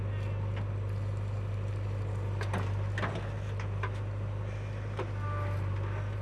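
JCB 3DX backhoe loader's diesel engine running with a steady low drone while the backhoe digs and swings a loaded bucket, with a few short sharp knocks about two and a half seconds in and a couple more later.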